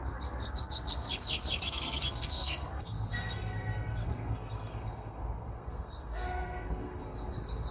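A songbird sings a quick run of high notes that speeds up and falls in pitch, ending about two and a half seconds in. Then a distant church bell tolls twice, about three seconds apart, each stroke ringing on.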